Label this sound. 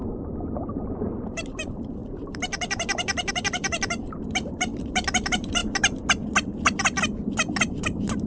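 duckling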